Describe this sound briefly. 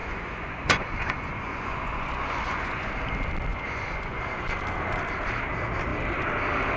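Steady rush of wind and road noise from riding a bicycle beside city traffic.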